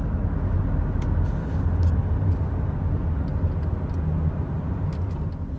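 Steady low rumble of road and engine noise heard from inside the cabin of a moving car.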